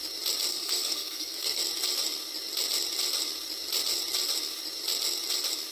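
Battery-powered toy train running along its track: a rapid mechanical clicking clatter from its motor, gears and wheels, swelling in pairs of louder beats about once a second.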